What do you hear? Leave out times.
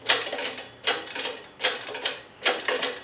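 Hydraulic pipe bender's hand pump being worked by its long lever.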